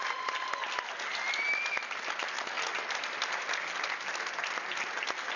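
Theatre audience applauding steadily at a curtain call, with a held whistle that ends about half a second in and a short rising whistle about one and a half seconds in.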